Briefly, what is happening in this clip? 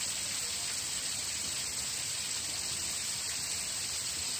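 Rain falling steadily: a dense, even hiss that does not let up.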